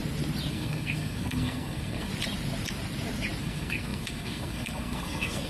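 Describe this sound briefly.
Metal spoon clicking and scraping against a tray while scooping up omelet: a few sharp, separate clicks.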